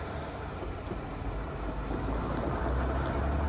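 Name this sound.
traffic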